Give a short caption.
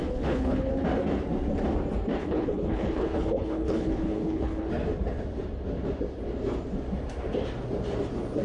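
Toei 5300 series train's Mitsubishi GTO-VVVF inverter and traction motors heard from inside the car.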